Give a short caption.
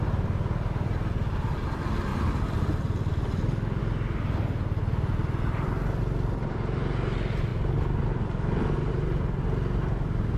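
Honda XRM 125's single-cylinder four-stroke engine running at a steady cruising speed, under a heavy, even rush of wind on the microphone and road rumble.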